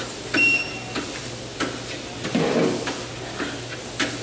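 Footsteps in sneakers on a FunMily portable treadmill belt, about two steps a second, over the steady hum of the treadmill's motor. A short high beep sounds about half a second in.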